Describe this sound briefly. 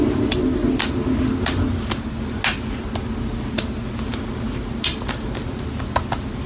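Fingertips patting and tapping serum into the skin of the face: about a dozen sharp, irregular pats and slaps, a few of them louder than the rest.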